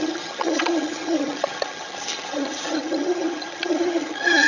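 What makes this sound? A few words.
dove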